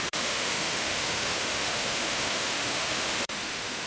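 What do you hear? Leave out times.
Steady rush of falling water, changing abruptly in level several times.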